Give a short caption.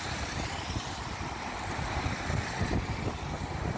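Boeing 787-9 Dreamliner jetliner with General Electric GEnx engines passing low overhead on approach, gear down: a steady jet roar, with an engine whine that glides down in pitch as the aircraft goes by.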